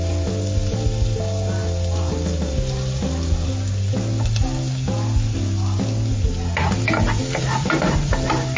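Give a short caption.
Garlic and ginger sizzling in melted butter in a saucepan.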